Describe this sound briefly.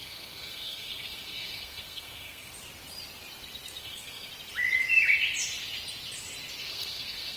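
Common blackbird singing in the distance.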